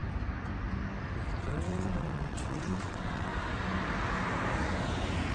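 Road traffic noise from cars on the road alongside: a steady rushing of tyres and engines that slowly grows louder towards the end.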